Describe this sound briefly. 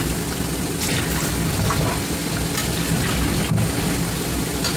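Chicken fat and skin sizzling as they fry down into chicken oil in a stainless steel frying pan, the water still cooking out of them.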